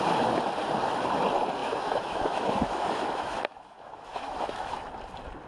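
Muddy floodwater rushing and splashing around a mountain bike wading through a flooded creek. It is loud and even until it drops off suddenly a little over halfway through, leaving quieter flowing water.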